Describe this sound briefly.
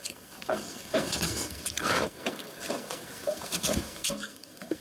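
Hand carving knife scraping and shaving the wood of a carved carnival mask in short, irregular strokes, with brief pauses between them.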